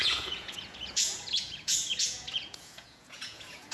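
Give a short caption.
Budgerigars chirping and chattering: short, sharp high calls in irregular clusters through the whole stretch.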